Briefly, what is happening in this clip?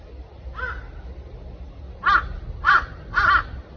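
A crow cawing: three quick, fainter caws, a fourth a moment later.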